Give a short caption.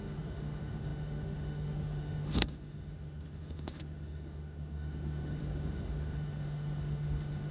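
Steady cabin hum of an airliner's jet engines running at low power on the ground, heard from inside the cabin.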